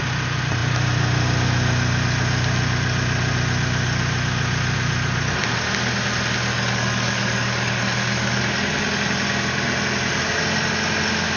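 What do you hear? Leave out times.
Telehandler's diesel engine running steadily. Its note shifts down and back up a few times as the boom lifts the load.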